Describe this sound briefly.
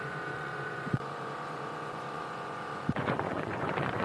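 A woodworking machine's motor whining steadily.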